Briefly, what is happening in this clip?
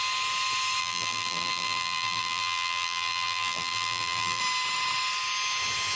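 Handheld rotary tool running at high speed with a steady whine, its bit grinding into the polystyrene foam of a motorcycle helmet liner to enlarge the speaker recess.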